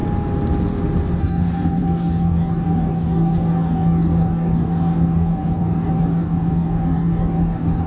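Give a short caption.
Airbus A320 cabin noise on approach: a steady roar of jet engines and airflow with a high engine whine. The whine sags slightly in pitch.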